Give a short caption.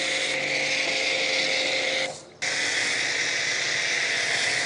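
Electric high-pressure car washer with a 2.5 HP motor running: a steady motor hum under the hiss of the water jet.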